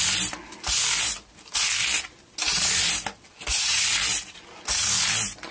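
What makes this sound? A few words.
sandpaper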